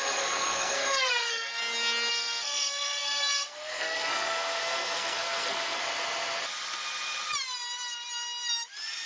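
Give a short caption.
Benchtop thickness planer running with a steady high whine as it planes a glued-up walnut and red oak board flat, taking off the hardened glue.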